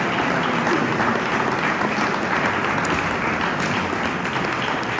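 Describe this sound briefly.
Audience applauding.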